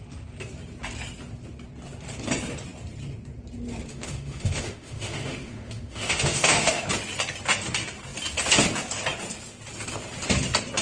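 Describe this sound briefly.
Steel plate armour clanking and clattering as two armoured fighters spar and grapple.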